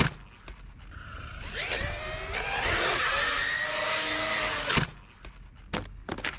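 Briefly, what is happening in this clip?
Electric RC truck motor whining as it speeds up and slows down.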